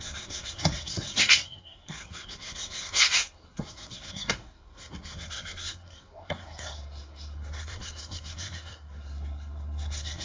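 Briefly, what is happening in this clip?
Knife blade stroked back and forth on 800-grit wet/dry sandpaper wetted with WD-40 to sharpen a scandi grind.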